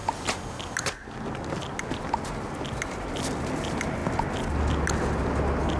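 Background noise with scattered small clicks and crackles, and a low hum coming in near the end.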